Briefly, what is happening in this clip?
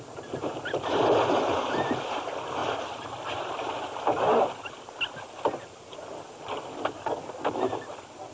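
Water splashing and sloshing, with scattered knocks and a few short squeaks, on an old film soundtrack.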